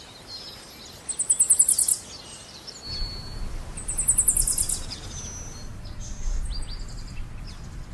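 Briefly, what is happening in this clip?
A bird calling over and over.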